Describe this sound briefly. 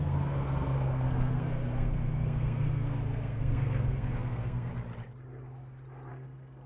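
Rolls-Royce Merlin V12 engines of Spitfire and Hurricane fighters on low flybys, each engine note dropping in pitch as the aircraft passes.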